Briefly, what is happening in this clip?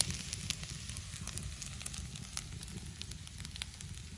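Wood fire crackling in a campsite fire-pit grill.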